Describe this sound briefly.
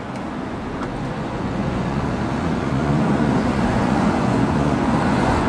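Road and tyre noise of a car driving on city streets.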